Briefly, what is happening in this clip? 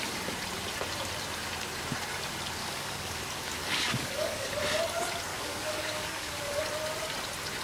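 A small stream trickling steadily, with a few light knocks and scuffs scattered through it.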